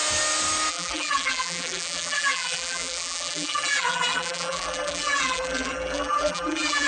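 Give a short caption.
Electric hand power tool with a high motor whine, cutting wood.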